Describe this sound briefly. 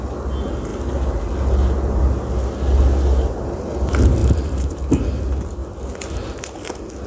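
Close-miked eating: a steady low rumble and handling noise on the lapel microphone.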